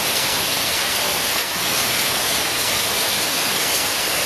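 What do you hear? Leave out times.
Heavy rain pouring steadily, an even hiss with no change in level.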